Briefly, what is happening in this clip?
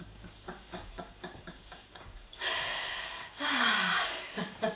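Free, unforced laughter yoga laughter.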